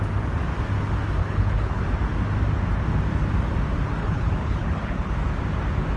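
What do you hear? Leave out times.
Steady distant rumble of an Airbus A320neo's CFM LEAP-1A turbofan engines as the airliner climbs away overhead.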